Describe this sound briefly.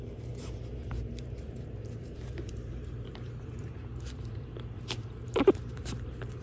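Shih Tzu puppies playing on a shag carpet: faint scratching, scuffling and clicking over a steady low room hum.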